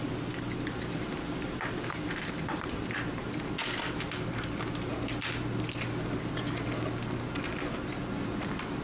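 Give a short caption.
Kitten eating from a small plastic bowl held up to it: scattered short crunches and clicks, bunched in a few clusters, over a low steady hum.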